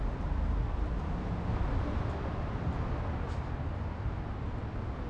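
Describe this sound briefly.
City street traffic noise: a steady low rumble of passing cars, with no single event standing out.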